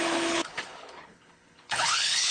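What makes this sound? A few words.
table saw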